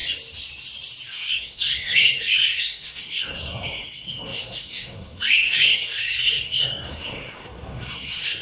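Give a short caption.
A flock of cockatiels chirping and calling without pause, many short calls and quick downward whistles overlapping one another.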